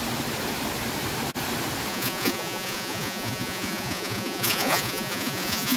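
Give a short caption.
Steady rush of running water from a forest stream.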